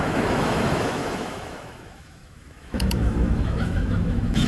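A wave breaks and washes up a sandy shore, swelling and then fading away. About two and a half seconds in it cuts abruptly to louder street noise with a low vehicle engine rumble and a few sharp clicks.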